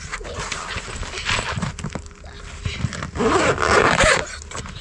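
Zipper on a soft fabric suitcase being pulled along in several short rasping strokes, loudest about four seconds in.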